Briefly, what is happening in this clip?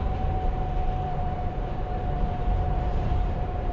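New York subway car (N train) running on elevated track, heard from inside the car.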